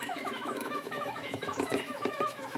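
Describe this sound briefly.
Steel bar clamps being slid and tightened onto a glued wooden frame, with a few sharp clicks.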